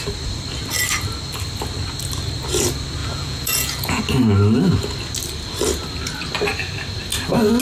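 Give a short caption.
Metal spoon clinking and scraping on a ceramic plate in scattered sharp clicks while a meal of rice and boiled frogs is eaten.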